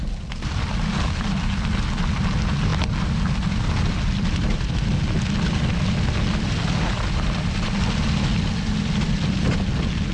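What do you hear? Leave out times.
Wind rumbling over a GoPro's microphone, with the crackle of mountain bike tyres rolling over dry fallen leaves.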